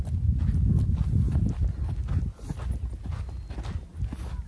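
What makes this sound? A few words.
footsteps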